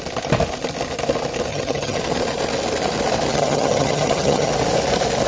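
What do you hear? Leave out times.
Crystal stainless-steel electric kettle heating water.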